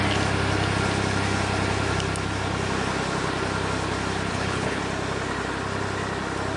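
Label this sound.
tractor engine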